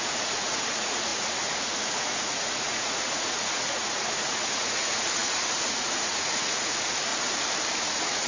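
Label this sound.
water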